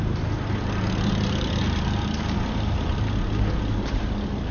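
A motor vehicle engine running with a steady low hum in street noise, and a hiss that swells and fades over the middle seconds.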